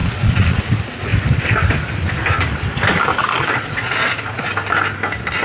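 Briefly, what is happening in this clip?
Bicycle ridden over a rough off-road track, rattling with many irregular clicks and knocks.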